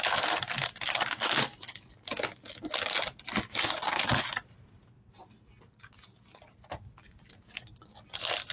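Wrapper of a Mosaic football card pack crinkling and crackling as it is opened by hand. Then, about four seconds in, quieter scattered light clicks of the cards being handled, with the crinkling returning near the end.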